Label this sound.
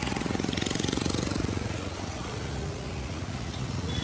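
vehicle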